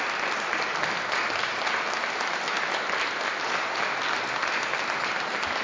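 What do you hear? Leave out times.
An audience applauding.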